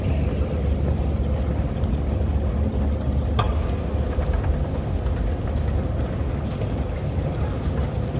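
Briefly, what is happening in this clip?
Escalator running.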